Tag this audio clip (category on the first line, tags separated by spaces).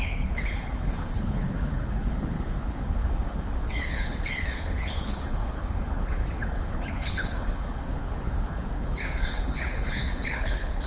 Soundscapes > Nature
alice-holt-forest Dendrophone data-to-sound field-recording nature modified-soundscape phenological-recording sound-installation raspberry-pi soundscape artistic-intervention natural-soundscape weather-data